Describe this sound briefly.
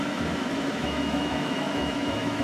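Pet grooming blow dryer running steadily, forcing air through its hose onto a wet, freshly shampooed toy poodle's coat: an even rush of air with a steady high whine.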